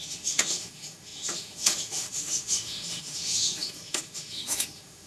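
Screwdriver working out the last screw from the sheet-metal chassis of an HP LaserJet 1300 laser printer's formatter board: faint, scattered small metallic clicks and scrapes.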